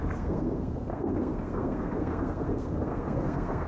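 Distant fireworks, heard faintly as scattered pops over a low background rumble, with one sharper bang a little over a second in.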